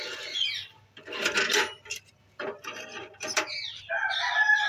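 Dry firewood sticks snapping and knocking against a metal bucket stove as they are broken and put in, with the loudest cracks about one and a half seconds in. A rooster crows near the end.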